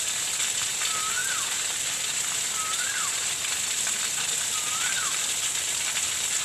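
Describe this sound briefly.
Water jetting from a garden hose and spattering on leaves and ground.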